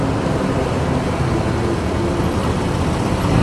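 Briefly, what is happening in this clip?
Road traffic and engine noise heard from a moving car.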